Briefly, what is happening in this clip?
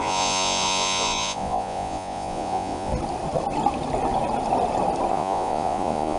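Scuba regulator breathing heard underwater: a steady muffled water noise.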